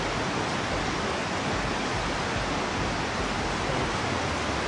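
Rushing creek, whitewater tumbling over rocks in a steady rush.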